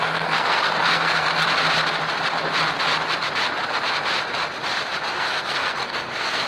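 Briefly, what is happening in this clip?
Steady rush of wind over a hang glider's wing-mounted camera microphone in flight, an even loud buffeting noise.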